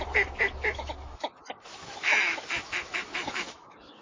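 Northern shoveler calling: a rapid run of short, evenly repeated calls, about four a second, that breaks off about one and a half seconds in. A second run of calls follows about a second later.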